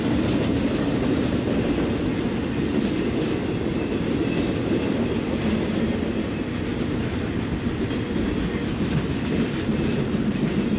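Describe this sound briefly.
Intermodal freight cars carrying highway trailers rolling past at speed: the steady noise of steel wheels running on the rails.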